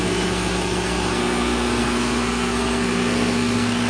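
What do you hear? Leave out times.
Turbocharged 60 kW standby generator engine running steadily at full load on a load bank, a loud even drone.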